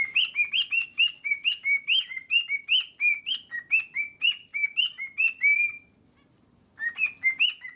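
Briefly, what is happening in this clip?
Cockatiel singing.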